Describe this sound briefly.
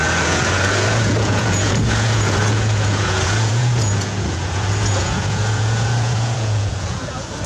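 Off-road 4x4 engine running and revving on a dirt course.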